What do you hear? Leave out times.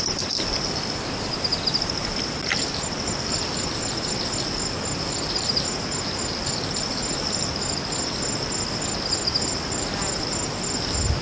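Insect chorus shrilling steadily in a high band.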